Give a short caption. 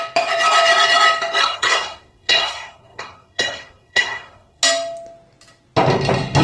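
A metal spoon scraping and knocking against a non-stick frying pan, the pan ringing faintly after each stroke, as sautéed courgette pieces are scooped out.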